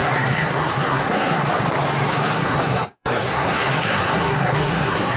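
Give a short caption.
Street traffic: motorbike engines running as bikes pass, over a steady road noise.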